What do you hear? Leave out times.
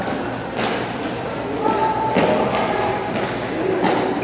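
Quick footsteps and light thuds of players running on an indoor sports court, with distant voices echoing in the large hall.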